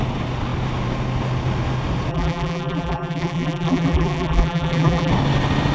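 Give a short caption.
Motorcycle being ridden on the road: engine running under wind and road noise.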